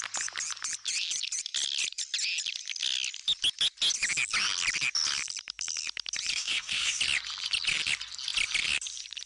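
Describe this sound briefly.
Swiftlet lure sound, the 'suara inap' roosting call in its baby-swiftlet version: a loud, unbroken chorus of high chirps and twittering with rapid clicks mixed in. It is the kind of call played in swiftlet houses to draw swiftlets in to roost.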